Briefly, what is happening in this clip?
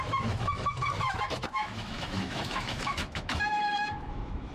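Wind and tyre rumble on a handlebar-mounted camera as a bicycle rolls over gravel.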